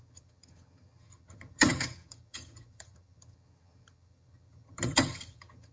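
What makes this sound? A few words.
electric screwdriver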